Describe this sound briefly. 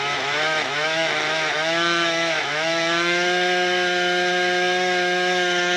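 Hangar 9 Sundowner 50's JEN .57 model aircraft engine running on the ground.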